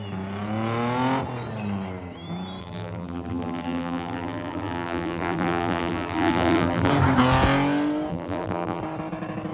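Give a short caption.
BMW E30's engine held at high revs as the car spins in circles, with tyres screeching against the tarmac.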